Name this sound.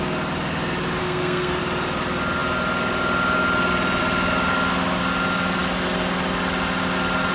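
deicer truck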